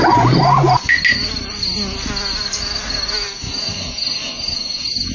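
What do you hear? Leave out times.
Savanna ambience with a steady high insect drone like cicadas.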